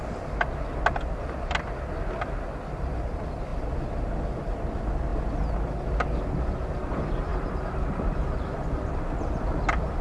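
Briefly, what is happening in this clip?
Car driving along: a steady low rumble of engine and road noise, with a few sharp clicks and knocks scattered through it.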